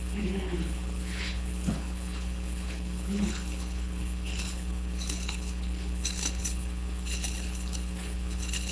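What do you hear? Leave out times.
Steady electrical mains hum throughout.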